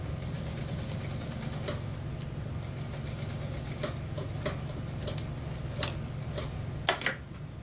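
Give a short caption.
Industrial lockstitch sewing machine stitching through a mink coat's fur and lining in short runs, its needle ticking rapidly.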